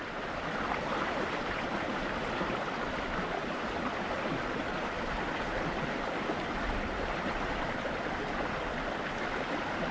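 Rushing water of a stream, an even, steady hiss that starts just after a brief silent gap at the very beginning.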